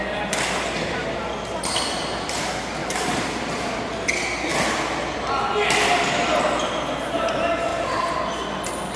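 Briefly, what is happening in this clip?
Badminton rally: sharp racket strikes on the shuttlecock at irregular intervals, echoing in a large sports hall over a steady murmur of voices.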